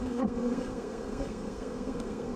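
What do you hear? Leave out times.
Steady buzzing hum of a large open colony of Carniolan honeybees, with a few sharp clicks and knocks as hive frames are handled.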